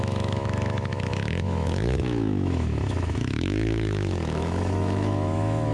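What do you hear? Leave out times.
Dirt bike engine running under way.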